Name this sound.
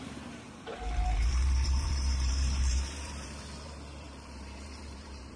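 motor grader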